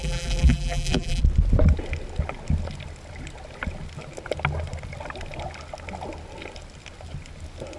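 Underwater sound through an action camera's housing: a low muffled rumble of moving water, with a quick run of knocks and bumps in the first two seconds, the sharpest about a second in. After that a fainter wash with scattered small clicks.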